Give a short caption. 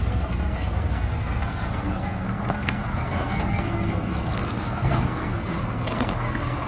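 Hyundai dump truck's diesel engine idling steadily.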